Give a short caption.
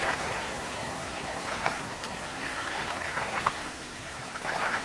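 Small waves lapping and splashing irregularly at the lake's edge.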